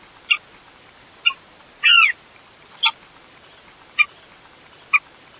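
Somali courser calling: five short, sharp notes spaced about a second apart, with one longer, wavering call about one and a half seconds in.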